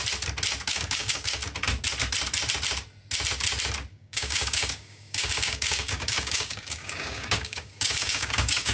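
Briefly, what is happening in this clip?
1958 Adler Special manual typewriter being typed on at a steady pace.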